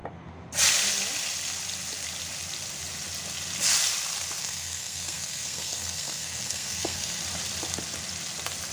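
Sliced onion dropped into hot oil in a non-stick pan, starting a loud sizzle about half a second in. A second surge about three and a half seconds in, then steady frying.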